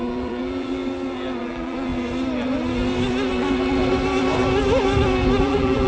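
Model engine of a radio-controlled scale racing hydroplane running flat out, a steady high-pitched drone. The pitch dips briefly about two and a half seconds in, then wavers as the sound grows louder while the boat comes closer.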